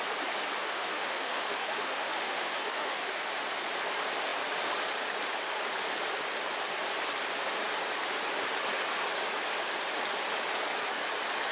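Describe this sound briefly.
Stream water rushing steadily over rocks and a small cascade, an even, unbroken hiss.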